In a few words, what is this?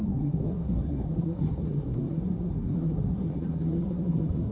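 airliner cabin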